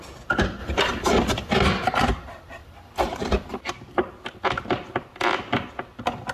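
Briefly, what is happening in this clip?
Irregular clicks and knocks of an electrical box being pushed into a drywall cutout and its mounting screws turned with a hand screwdriver.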